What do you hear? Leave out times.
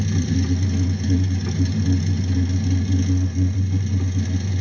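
1967 Plymouth Barracuda's engine idling with a steady low note while the car waits in a drag-strip lane.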